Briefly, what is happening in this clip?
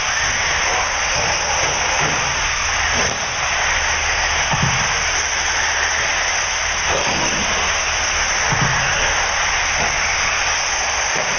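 Eighth-scale radio-controlled off-road buggies racing on a dirt track: a steady hiss of tyres and motors.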